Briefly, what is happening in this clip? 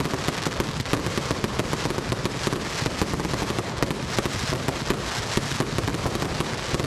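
Fireworks finale barrage: many shots launching and bursting overhead in quick succession, a dense unbroken run of bangs with no pause.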